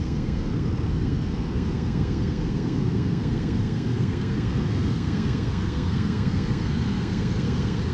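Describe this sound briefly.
Water pouring over the Wawa Dam spillway: a steady, loud, deep rush of falling and churning water.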